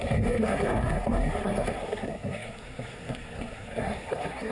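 Kayak being paddled up a small rapid: water splashing and rushing against the hull and paddle blades, with a few sharp knocks. It is loudest and most rumbling in the first second and a half, settles into a softer rush of water, then swells again near the end.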